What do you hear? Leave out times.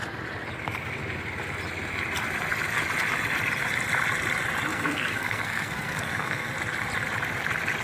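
Water pouring from a black irrigation pipe into a flooded earthen basin around a tree, a steady rushing and gurgling.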